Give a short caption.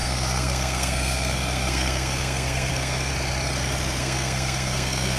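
Heavy diesel road-paving machinery running steadily: an asphalt paver and tipper truck at work, with a heavier low rumble building through the later part.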